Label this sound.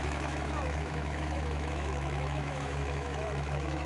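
tractor engine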